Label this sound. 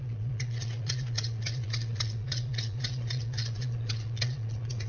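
potato peeler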